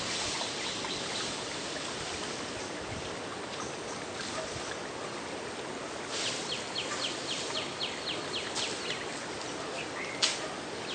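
Rural outdoor ambience: a steady high-pitched insect drone over a soft hiss, with a rapid run of short chirps, about four a second, starting around six seconds in and again near the end, and one sharp click shortly before the end.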